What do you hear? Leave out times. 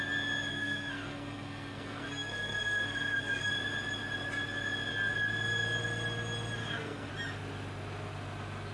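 Scania R500 hook-lift truck working a waste-compactor container: the diesel engine revs up and settles back several times as the hook-lift runs.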